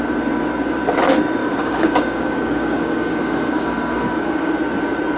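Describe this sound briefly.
A steady mechanical hum with several held tones.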